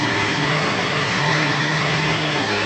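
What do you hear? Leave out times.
Wood-Mizer sawmill's engine running steadily at a constant speed.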